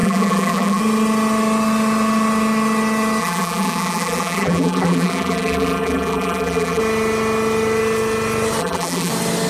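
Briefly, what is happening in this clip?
Hydraulic wood-chip bagging press running with a steady electric-motor and pump hum.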